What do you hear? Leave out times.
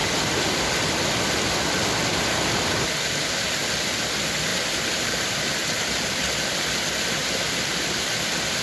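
Small forest waterfall splashing down over rocks into a stream.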